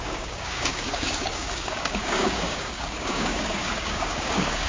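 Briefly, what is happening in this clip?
Muddy stream water flowing and splashing as Asian elephants, a baby among them, wade and wallow in it.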